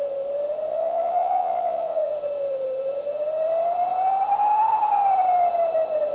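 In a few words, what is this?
siren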